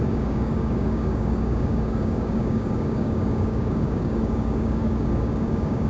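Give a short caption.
Jet airliner cabin noise in flight: a steady rush of engine and air noise with a constant low hum and a fainter high whine.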